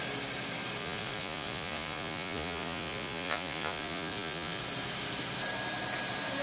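Cotton candy machine running with a steady whirring hum and hiss. Two short clicks come about three seconds in.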